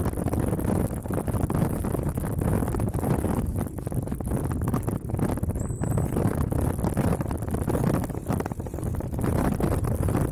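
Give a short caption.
Mountain bike riding over a rough dirt trail: a continuous irregular clatter of jolts and rattles from the bike, with tyre noise on the dirt.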